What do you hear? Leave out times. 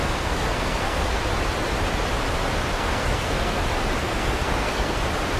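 Waterfall: falling water rushing steadily, with no change in level.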